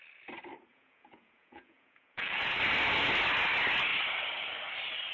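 Angle grinder with a cutting disc switched on suddenly, running loud for about a second and a half, then spinning down. A few light knocks come before it.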